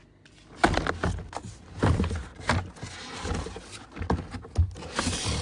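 Cardboard box and packaging handled while a new chainsaw is lifted out: repeated knocks and scrapes against the cardboard, with a stretch of rustling paper about four and a half seconds in.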